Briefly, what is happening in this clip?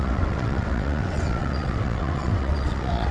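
Distant emergency-vehicle siren on a slow wail.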